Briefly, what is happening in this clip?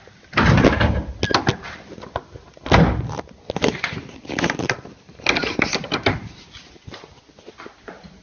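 A door being banged and slammed.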